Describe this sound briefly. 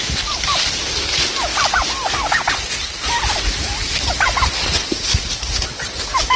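Domestic turkeys gobbling in several short rattling bursts.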